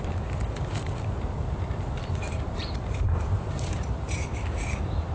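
Outdoor garden ambience with a steady low rumble and scattered short bird chirps. A dull thump comes about halfway through, and brief light rustling and clicking follows near the end as gear is handled and set down on the ground.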